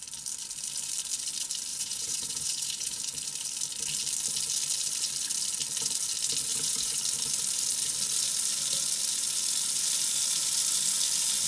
Sound effects > Objects / House appliances
Sink. water
Sink from kitchen Recorded that sound by myself with Recorder H1 Essential
Sink, Sink-Water, stream